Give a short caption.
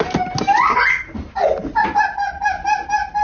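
Young child laughing.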